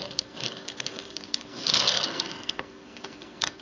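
Plastic Lego pieces clicking and rattling as hands handle a Lego model, a few separate sharp clicks with a soft rustle around the middle.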